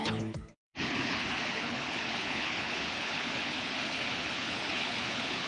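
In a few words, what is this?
waterfall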